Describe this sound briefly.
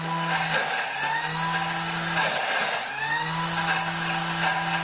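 Countertop blender motor puréeing avocado, chilli, coriander, olive oil and lime juice into smooth guacamole.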